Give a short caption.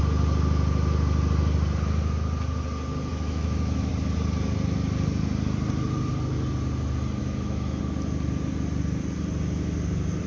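Car engine running with road noise while driving.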